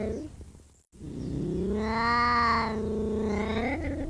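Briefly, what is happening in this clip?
A cat meowing and yowling.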